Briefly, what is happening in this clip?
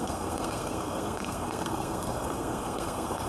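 Small gas camping stove hissing steadily under a metal cooking pot.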